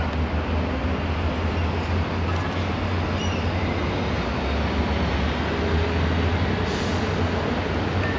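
Steady low rumble with a hiss under it, with a few faint short high chirps about two and a half and three and a half seconds in.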